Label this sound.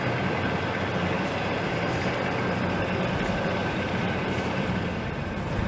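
boat engine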